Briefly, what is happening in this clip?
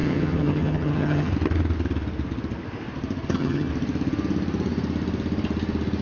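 Small motorcycle and scooter engines passing close by in street traffic.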